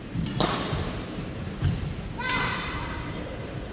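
Badminton rally: rackets striking the shuttlecock, with a sharp crack about half a second in, a duller thud near two seconds, and another hit at about two and a half seconds followed by a brief squeak.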